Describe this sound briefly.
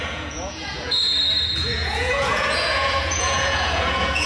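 Indoor basketball game in a gym with an echo: a ball bouncing on the hardwood court, sneakers squeaking in short high chirps, and spectators' voices.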